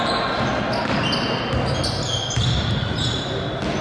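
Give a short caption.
Basketball bouncing on a hardwood gym floor during live play, with players' and spectators' shouts echoing around the large hall.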